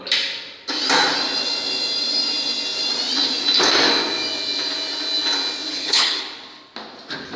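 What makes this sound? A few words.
stair climber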